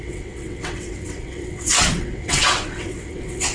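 Block of Philadelphia cream cheese being unwrapped by hand: a few short crinkles and rustles of its packaging, the loudest about two seconds in.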